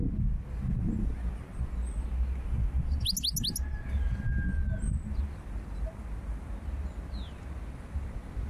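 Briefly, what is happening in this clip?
Caged European goldfinch twittering in three short bursts of fast repeated high notes.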